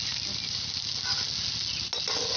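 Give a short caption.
Masala and vegetables sizzling steadily in a metal kadhai.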